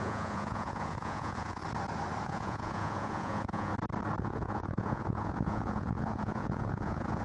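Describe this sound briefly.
Steady road and wind rush heard from inside a car travelling at dual-carriageway speed.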